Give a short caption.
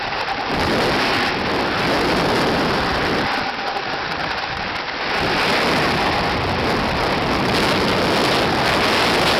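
Wind buffeting the camera microphone during a fast snowboard descent, a loud, uneven rumble with the rush of snow under the board.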